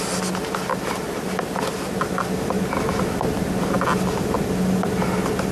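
A 2014 Chevrolet Silverado 1500's V6 engine idling in Park, a faint steady hum inside the cab, with a dozen or so light, irregular clicks as the steering-wheel buttons are pressed to scroll the instrument-cluster menu; the sharpest clicks come about one and a half, three and a half and five seconds in.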